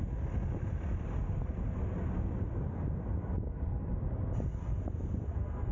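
Steady low rumble of wind on a car-mounted camera's microphone mixed with road and traffic noise as the car drives through city streets.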